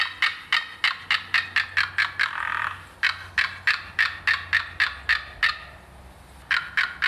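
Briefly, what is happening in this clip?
A reconstructed, hypothetical Velociraptor mongoliensis call.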